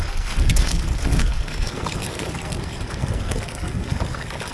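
Wind buffeting the microphone as a gusty low rumble, strongest in the first two seconds and then easing.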